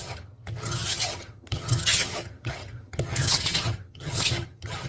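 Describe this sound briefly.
A flat scraper is swept across the protective plastic film over a diamond-painting canvas to smooth it flat.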